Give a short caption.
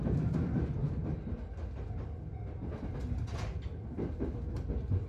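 Inside a JR 209 series electric commuter train as it pulls away from a station.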